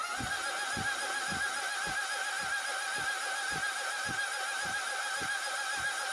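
Honda CB750 SOHC four-cylinder engine, cam cover off, turned over on its electric starter motor for about six and a half seconds: a steady cranking whine with a regular low beat about twice a second. It is being cranked to prime the oil pump, and the pitch never changes, which the owner takes as a sign that the pump has not picked up oil.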